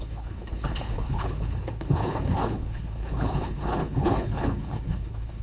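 Small clicks, knocks and rustles of handling inside a closed glider cockpit, over a steady low hum. The knocks bunch up between about one and a half and four and a half seconds in.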